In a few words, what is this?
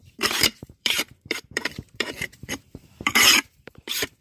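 scraping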